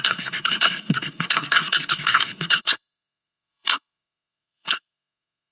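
Rapid, scratchy clicking like a pencil scribbling on paper for about three seconds. It stops abruptly, and then a clock ticks once a second, four times.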